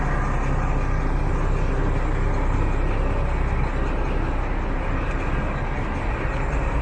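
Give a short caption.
An idling engine running steadily as a low hum over general street noise.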